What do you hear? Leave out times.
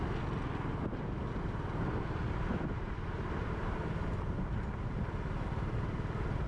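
Honda XRM 125's single-cylinder four-stroke engine running at a steady cruising speed, under a heavy, even rush of wind on the microphone and road rumble.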